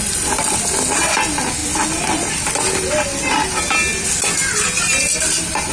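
Food frying in oil in a small pan over a wood fire, sizzling steadily, with repeated clinks and scrapes as a slotted metal spatula and a metal spoon stir and turn the pieces in the pan.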